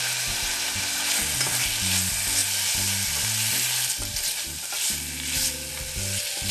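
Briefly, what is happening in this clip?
Minced garlic and pork belly sizzling in hot oil in a stainless steel pot, stirred with a wooden spoon.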